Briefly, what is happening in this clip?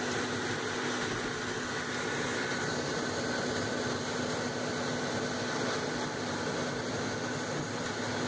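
Steady road and engine noise inside a moving car's cabin, with a constant low hum under an even rush of tyre and air noise.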